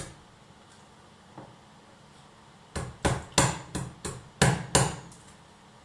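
Hammer blows on the top edge of a door: a single strike, a faint tap, then a quick run of about eight blows, roughly three a second.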